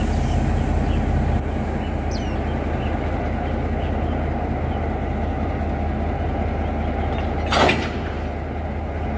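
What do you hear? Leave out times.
Diesel shunting locomotive idling with a steady low engine drone.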